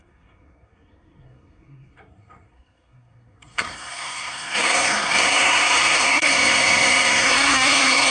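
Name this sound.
power drill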